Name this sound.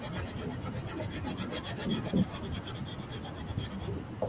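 crayon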